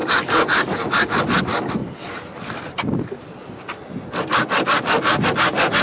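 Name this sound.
handsaw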